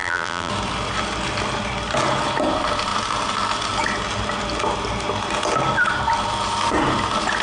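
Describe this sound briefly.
Oscar DA1000 low-speed masticating juicer running with a steady motor hum.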